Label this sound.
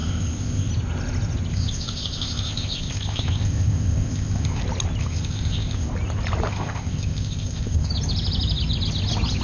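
bird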